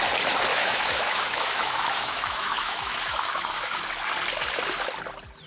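Water pouring and splashing into a shallow granite rock pool. It starts suddenly as a steady rush and dies away about four and a half seconds in.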